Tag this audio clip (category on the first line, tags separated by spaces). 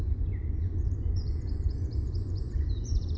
Soundscapes > Nature
field-recording nature meadow raspberry-pi soundscape alice-holt-forest natural-soundscape phenological-recording